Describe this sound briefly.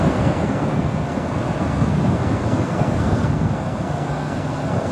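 Boeing 737-700 airliner on final approach, its two CFM56-7B turbofans running loud and steady as it passes low overhead.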